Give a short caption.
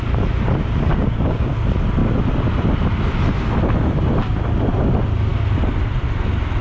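Honda Super Cub C125's air-cooled single-cylinder four-stroke engine and exhaust running steadily while riding, with wind noise on the microphone.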